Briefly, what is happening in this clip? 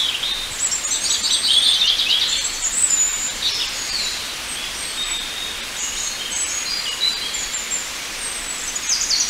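Small birds singing, a dense run of high, quick chirps and trills overlapping one another over a faint steady hiss.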